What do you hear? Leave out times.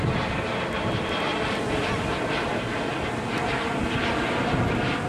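Twin Honeywell HTF7700L turbofans of a Cessna Citation Longitude business jet flying overhead: a steady, even jet rush with faint whining tones running through it.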